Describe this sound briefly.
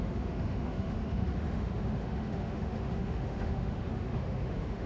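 Scania K410 coach's 13-litre six-cylinder diesel engine running steadily under way, heard inside the passenger cabin with road noise.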